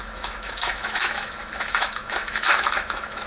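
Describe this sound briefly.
Trading card packs and cards being handled.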